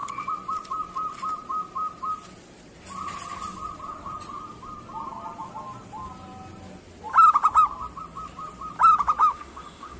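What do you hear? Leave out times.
Zebra dove (perkutut) cooing.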